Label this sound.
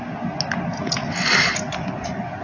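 toy truck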